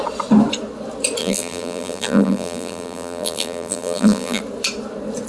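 Metal fork clicking and scraping against a glass serving bowl as pieces of meat are picked out, a dozen or so scattered light clicks, with chewing and mouth sounds in between. A faint steady hum runs underneath.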